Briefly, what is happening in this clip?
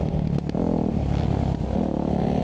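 Dirt bike engine heard on board, revving up and down again and again as the bike accelerates, shifts and backs off around a motocross track.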